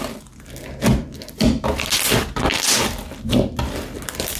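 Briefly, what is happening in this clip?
Hands kneading, squeezing and stretching a thick crunchy slime packed with small beads: irregular crackling, crunching and squishing in short bursts with each squeeze and pull.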